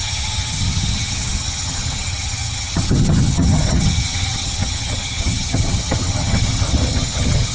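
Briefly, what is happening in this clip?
Spray foam gun hissing steadily as it applies open-cell spray foam insulation.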